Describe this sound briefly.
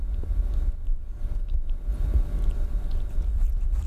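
Cat grooming itself close up: licking its fur and nibbling at it, giving irregular wet clicks and small biting sounds. A steady low rumble runs underneath.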